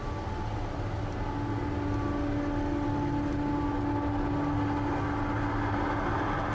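Empty covered hopper cars of a freight train rolling past: a steady rumble of wheels on rail with a steady tone, gradually growing louder.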